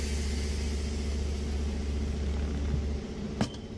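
Steady low rumble of a running engine or motor with a constant hum, which drops away about three seconds in, followed by a single sharp click.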